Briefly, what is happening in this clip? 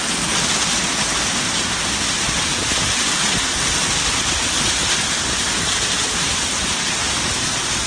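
Ryko SoftGloss MAXX rollover car wash running a wash cycle: a steady rush of water spray mixed with the spinning foam brushes.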